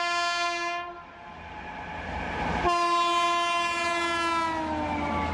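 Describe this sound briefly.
Indian Railways express train passing at speed. The rumble of the coaches cuts off abruptly.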